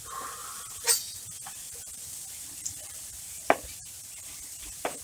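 Knife slicing tomatoes on a plastic cutting board: a handful of light, scattered knocks as the blade comes down on the board, the sharpest about one second and three and a half seconds in.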